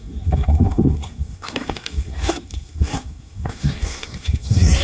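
Irregular scratchy rubbing strokes as primer is spread over an already-primed roof surface, mostly wiping the dust off it.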